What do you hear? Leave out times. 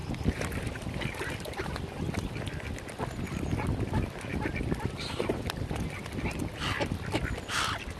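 Mallard ducks and mute swans calling here and there.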